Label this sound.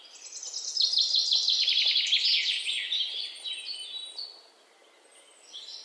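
engine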